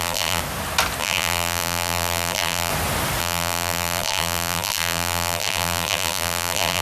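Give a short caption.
Slow, hesitant typing on a computer keyboard.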